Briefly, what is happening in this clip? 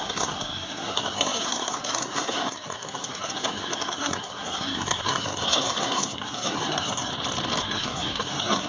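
Honda Livo 110 cc single-cylinder motorcycle ridden slowly down a rough dirt track: a continuous mechanical clatter of rapid ticks and rattles from the bike over the bumps, with the engine running low underneath.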